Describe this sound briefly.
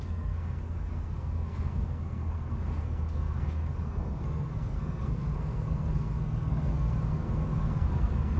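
A 2022 Subaru WRX's turbocharged flat-four with an Invidia R400 catback exhaust, heard from inside the cabin while cruising at steady speed: a low, even exhaust hum, quiet and without drone.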